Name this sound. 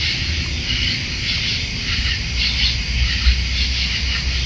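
raccoon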